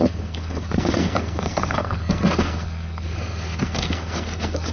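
Rustling, scraping and clicking of packaging being handled and opened, over a steady low hum.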